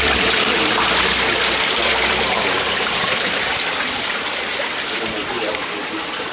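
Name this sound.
waterfall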